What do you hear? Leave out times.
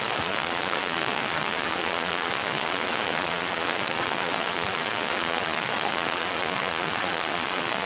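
Water of a small stream rushing steadily past, a constant loud hiss with no pauses.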